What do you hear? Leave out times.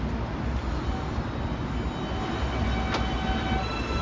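New York City subway train pulling away from an elevated platform, with a steady low rumble.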